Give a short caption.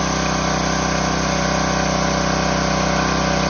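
Gas engine of a Westinghouse 3200 PSI pressure washer running steadily under load, with the hiss of the water jet from the wand hitting the car. The wand is on the soap nozzle, drawing from the onboard soap tank, though no soap has come through yet.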